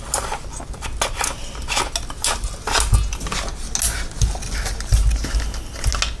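Plastic lightstick handle being twisted back together by hand over its battery compartment: a quick run of irregular plastic clicks and scrapes, with a few dull knocks in the middle.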